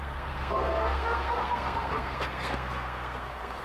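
Young dog barking in a short run starting about a second in, over a steady low hum.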